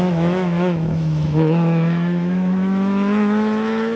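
Rally car engine at full throttle on a hill climb. Its pitch wavers in the first second, dips slightly about one and a half seconds in, then climbs steadily as the car accelerates through a gear.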